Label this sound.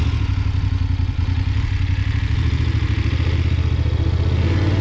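motorcycle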